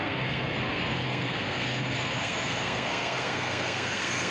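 Lockheed C-130J Hercules coming in to land, its four Rolls-Royce AE 2100 turboprops and six-bladed propellers running as a steady drone with a thin high turbine whine that sinks slowly in pitch.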